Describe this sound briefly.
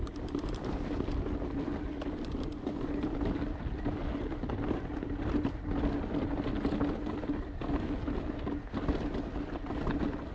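Mountain bike riding down a rough dirt singletrack: tyres rolling over dirt and rock, the bike rattling with many small knocks, over a steady buzz.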